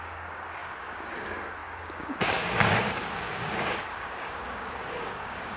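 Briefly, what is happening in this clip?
Mountain bike tyres rolling and skidding over a loose dirt trail in several separate passes, each a burst of rushing, gritty noise.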